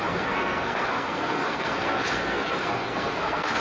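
Steady room noise with a few faint knocks and one sharper click near the end: a handheld microphone being picked up and handled.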